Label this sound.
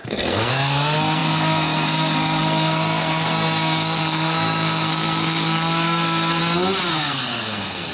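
chainsaw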